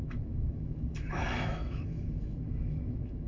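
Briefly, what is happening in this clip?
Steady low rumble of a ship's engines heard inside a cabin.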